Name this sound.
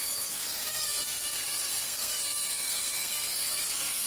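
rotary tool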